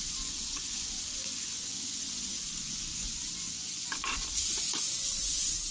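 Beef and mixed vegetables stir-frying in a hot pan, a steady sizzle. A few sharp clicks come about four and four and a half seconds in.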